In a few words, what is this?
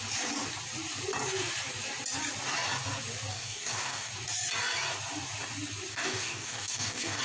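stirring food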